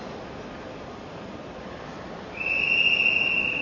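Railway station hall ambience: a steady low rumble and hiss. About two and a half seconds in, a loud, high, steady squeal joins it for just over a second, then everything cuts off suddenly.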